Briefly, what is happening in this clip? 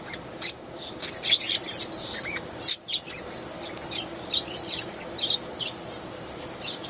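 A flock of caged budgerigars chattering.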